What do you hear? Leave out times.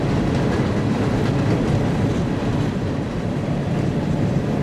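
Freight train of coal hopper cars rolling across a steel trestle: a steady heavy rumble and clatter of wheels on rail, with a faint thin whine held underneath.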